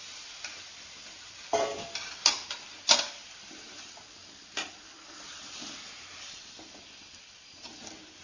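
Metal spoon stirring lemon pieces into a chili masala in a metal pot, knocking against the pot about four times between two and five seconds in, the loudest near three seconds, over a faint sizzle from the pot on low heat.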